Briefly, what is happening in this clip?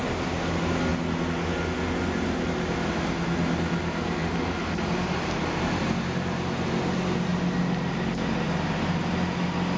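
Underfloor diesel engines of a GWR Class 165/166 Turbo diesel multiple unit running at idle, a steady low engine note.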